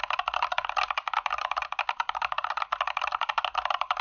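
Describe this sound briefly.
Typing test on a YMDK Wings Alice-style split mechanical keyboard with Boba U4T tactile switches in a stiff integrated 1.5 mm aluminium plate and XDA keycaps: a dense run of sharp, clacky keystrokes, crazy loud.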